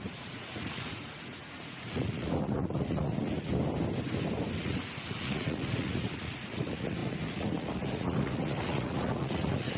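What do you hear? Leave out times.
Typhoon-force wind blowing in strong gusts, with wind buffeting the microphone.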